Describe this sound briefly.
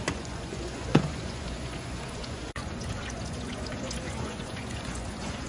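Battered food deep-frying in a pot of oil, a steady sizzle and bubbling, with metal tongs and a skimmer clinking against the fryer's wire rack.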